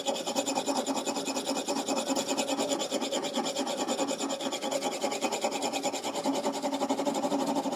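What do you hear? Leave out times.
An oiled sharpening stone stroked back and forth along a kitchen knife's edge in a guided sharpener: a steady scraping of rapid, even strokes.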